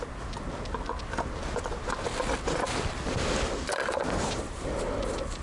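Irregular soft crunches and clicks of snow being stepped on or disturbed, with a louder crunching cluster about three and a half seconds in.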